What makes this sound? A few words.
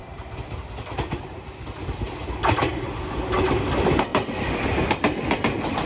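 passing train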